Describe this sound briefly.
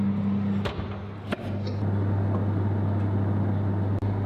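Electric oven running with a steady low hum from its motor and fan, with scattered small clicks and ticks over it.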